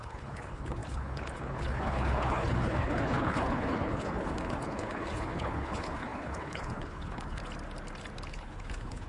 Rte de Seyssel, Chindrieux, France - Bassin de Praz
Le bassin fontaine de Praz au bord de la RD 991 construit en 1877 c'est l'année de l'invention de l'enregistrement sonore par Thomas Edison et Charles Cros. Une belle halte pour les cyclistes assoiffés. des fagots d'osier baignent dans l'eau.
France métropolitaine, France, 25 July 2022